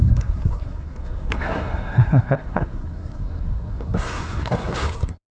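Water trickling and lapping against rocks at the water's edge over a steady low rumble, with a few short knocks and rustles about two seconds in. The sound cuts off suddenly near the end.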